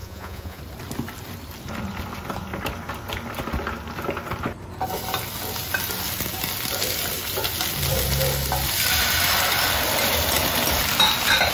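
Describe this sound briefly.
Food frying in a pan.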